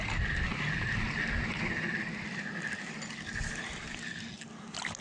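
Spinning reel being wound in, a faint whir pulsing with each turn of the handle. A few sharp clicks come about four and a half seconds in. Light water sloshing underneath.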